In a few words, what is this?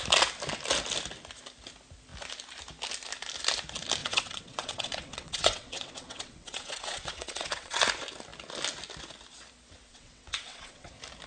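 foil wrapper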